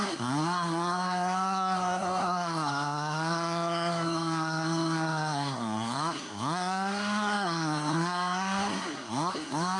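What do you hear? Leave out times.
Two-stroke chainsaw running at high revs, its pitch dipping and recovering again and again as the chain bites into a felled palm trunk.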